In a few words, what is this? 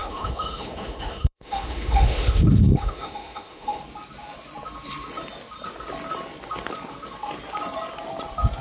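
livestock bells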